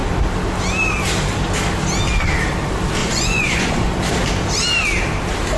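A kitten mewing four times, one thin, high mew about every second and a half, each rising then falling in pitch.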